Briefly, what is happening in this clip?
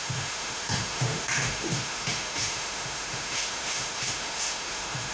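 Hands kneading a moist ground-meat, egg and cheese filling in a glass bowl: scattered soft wet squishes and light clicks.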